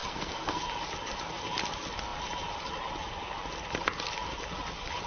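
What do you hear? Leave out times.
Mountain bike rolling down a dirt forest singletrack: tyres on dirt and roots.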